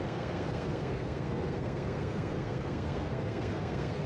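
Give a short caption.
Ocean surf breaking and washing over the rocks, a steady rushing wash that swells and eases, with wind rumbling on the microphone.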